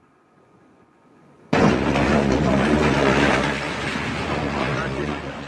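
Demolition noise from an excavator breaking down a masonry building, heard through a phone's microphone: after a quiet start a loud, dense crash and rumble cuts in suddenly and eases off over the next few seconds.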